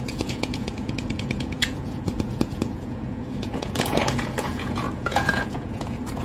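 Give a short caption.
Clear plastic wrapping crinkling and hollow plastic toy fruit clicking and tapping as it is unwrapped and handled.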